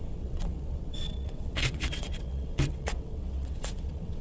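A few faint, scattered clicks and taps of a tarot deck being handled in the hands, over a low steady room hum.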